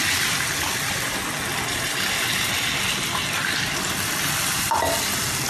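Cold milk hitting hot ghee and roasted ground moong dal in a nonstick kadai, sizzling steadily from the moment it is poured in. There is a single clink of a utensil about four and a half seconds in and a short clatter near the end.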